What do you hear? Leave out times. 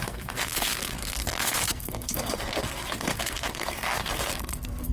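Handling noise of shopping: packets rustling and crinkling amid many small clicks and knocks.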